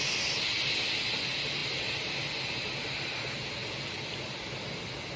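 Steady hiss of steam escaping from the vent of a closed aluminium Prestige pressure cooker as it comes up to pressure for its first whistle, slowly getting quieter.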